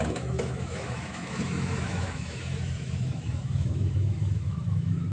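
A steady low hum, with a few sharp clicks about half a second in.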